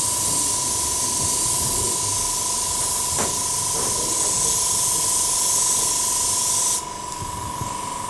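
Airbrush spraying paint in a steady high hiss, which stops abruptly about six and a half seconds in. A thin steady tone runs underneath, and there is a light click midway.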